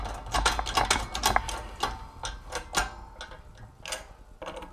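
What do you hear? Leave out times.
Shop press being worked to force a square-drive chuck-key tip into a steel tube: a press fit.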